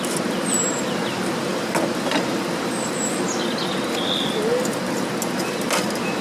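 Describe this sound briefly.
Outdoor ambience: scattered short bird chirps and whistles over a steady low hum, with a couple of sharp clicks.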